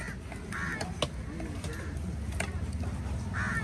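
Crows cawing about four times over a low, steady market rumble, with a few sharp knocks of a cleaver chopping tuna on a wooden block, the loudest just after a second in.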